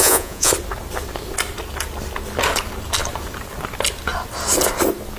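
Close-miked eating: biting into and chewing a soft braised meat-stuffed green pepper, in irregular wet bites and mouth clicks.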